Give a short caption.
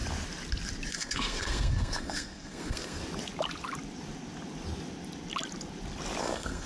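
Shallow river water sloshing and splashing around a hand holding a mahseer in the water during its release.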